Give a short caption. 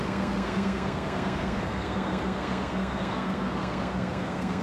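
Steady road-traffic rumble.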